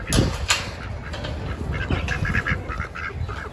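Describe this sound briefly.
Domestic ducks quacking in a run of short, repeated calls.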